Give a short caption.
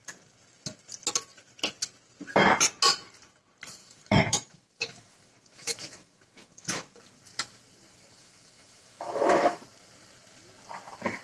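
Steel spoon stirring and scraping a thick masala in an aluminium pressure cooker, with irregular clinks and knocks of metal on the pot.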